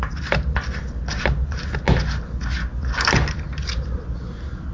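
Scattered plastic-and-metal handling clicks and scrapes as the orange oil-fill dipstick cap on a Generac GP6500 generator engine is worked loose and pulled out to check the oil level. The two sharpest knocks come a little after two and three seconds in.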